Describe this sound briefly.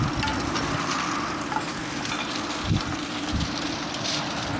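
Wind buffeting the microphone.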